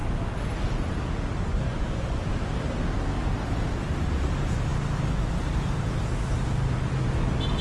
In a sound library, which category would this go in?
Soundscapes > Urban